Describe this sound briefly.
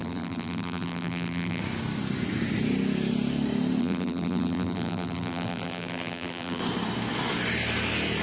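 Road traffic.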